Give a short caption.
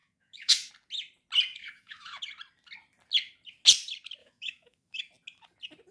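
Budgerigar warbling: a fast, unbroken run of short chirps and chattering notes, with a few sharper clicks mixed in.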